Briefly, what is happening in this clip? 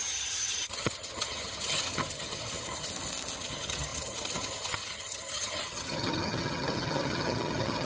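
Benchtop drill press running and boring through a small steel plate.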